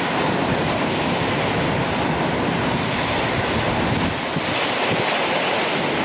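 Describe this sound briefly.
Hurricane-force wind with wind-driven rain in Hurricane Harvey's eyewall: a loud, steady rush that swells and dips with the gusts, with wind buffeting the microphone.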